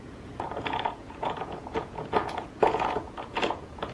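Metal straw stirring ice cubes in a glass mug of iced drink: a quick run of clinks and rattles of ice and metal against glass, starting about half a second in and stopping just before the end.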